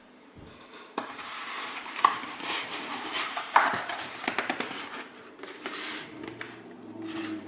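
Handling noise from Fatshark Dominator V3 FPV goggles being fitted onto a foam mannequin head: plastic and strap rubbing and scraping against the foam, with two sharp clicks about a second and a half apart.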